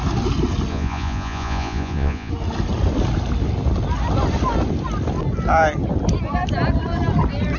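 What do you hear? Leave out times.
Lake water splashing and sloshing around a kayak and people in the water, over a steady low rumble of wind on the microphone.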